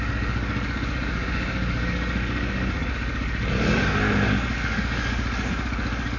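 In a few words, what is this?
ATV engine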